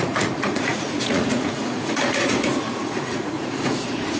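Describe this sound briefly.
DVD optical drive being slid and pushed into the sheet-metal drive bay of a desktop computer case: scattered metal clunks and scrapes.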